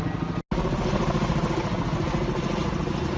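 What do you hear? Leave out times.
A low-flying firefighting aircraft's engine drone swells as it passes overhead.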